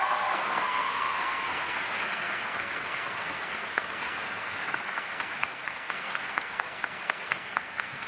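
Large audience applauding, with a few shouts of cheering at the start; the dense clapping thins out into scattered individual claps over the second half.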